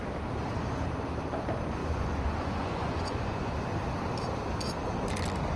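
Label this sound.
chopsticks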